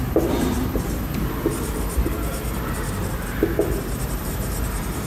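Marker pen writing on a whiteboard, a few short strokes and taps of the tip as words are written.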